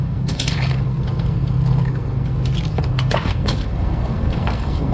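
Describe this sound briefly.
Metal tongs and a ladle clinking and scraping against a wok and crab shells as boiled mud crabs and corn are scooped out, a string of sharp clinks over a steady low hum.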